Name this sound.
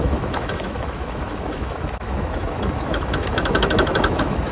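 sway bar link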